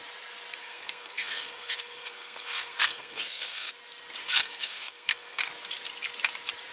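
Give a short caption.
Tools and small hardware being handled.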